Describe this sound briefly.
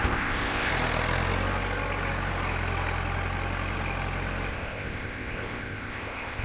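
Kubota L4760 tractor's diesel engine running steadily while it works its front-loader grapple.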